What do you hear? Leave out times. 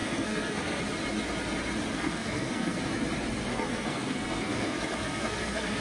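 Rotary carpet-extraction tool running steadily on the carpet, its spinning head and the vacuum suction through its hoses making a constant mechanical hiss and hum.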